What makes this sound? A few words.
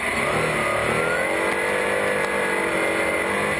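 race car engine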